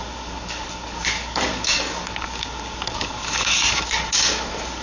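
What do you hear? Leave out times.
Hair-cutting scissors snipping through short hair.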